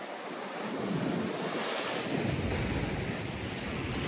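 Ocean swell breaking and washing over a sea-rock ledge, growing louder about a second in, with wind buffeting the microphone.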